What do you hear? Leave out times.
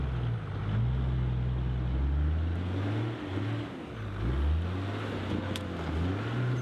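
Chopped Toyota LandCruiser 4WD's engine revving up and down as it crawls through deep ruts.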